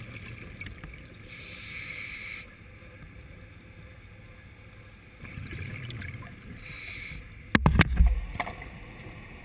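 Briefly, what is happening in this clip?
Underwater sound picked up through a camera housing.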